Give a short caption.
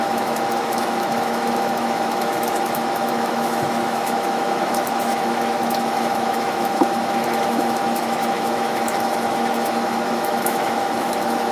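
Close-miked eating sounds: soft chewing and squishing of broth-soaked oden pieces, with scattered small clicks, over a steady hum that is the loudest thing throughout.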